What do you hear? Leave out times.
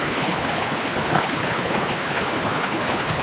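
Rocky stream running over stones, a steady rushing of water.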